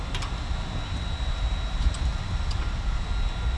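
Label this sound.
drill rifle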